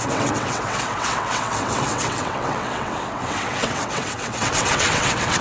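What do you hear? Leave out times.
A rag wiping carbon buildup out of the bore and plate of a 2012 VW Jetta 2.5's throttle body, heard as a faint rubbing.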